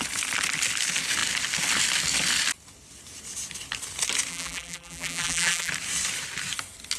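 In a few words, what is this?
powder crushing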